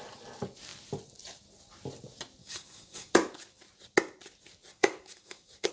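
Soft slaps and squelches of risen yeast dough being pulled from a dish and patted between the hands, with three sharper slaps in the second half.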